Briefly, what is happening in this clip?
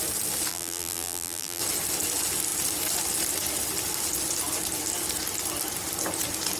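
Food frying in a pan, a steady sizzle.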